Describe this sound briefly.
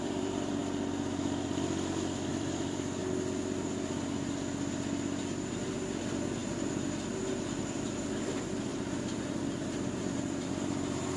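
Rice combine harvester's engine running steadily under load.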